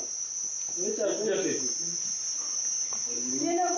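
Insects trilling a steady high note, with faint voices of people talking about a second in and again near the end.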